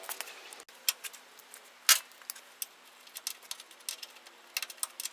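Irregular sharp metallic clicks and clinks of hand tools against the car's steel frame and fittings, the loudest about one and a half seconds in.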